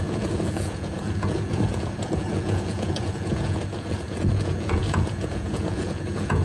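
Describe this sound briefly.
Wooden spoon stirring thickened barley porridge (talbina) in a frying pan, scraping through it.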